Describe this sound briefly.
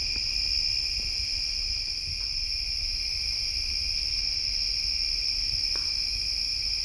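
Steady chorus of night insects.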